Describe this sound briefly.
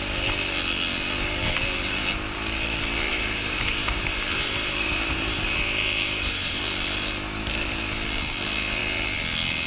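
Motorcycle engine running on the move, its pitch rising and falling as the throttle opens and closes, with a few brief dips in the sound and a steady rushing hiss over it.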